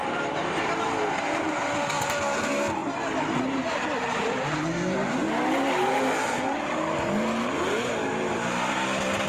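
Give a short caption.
Drift cars' engines revving hard, rising and falling over and over as the drivers work the throttle, with tyres squealing as the cars slide sideways.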